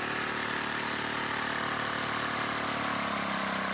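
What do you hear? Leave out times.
Lego V-twin vacuum engine running at high revs, powered by the loud rushing suction of a vacuum cleaner.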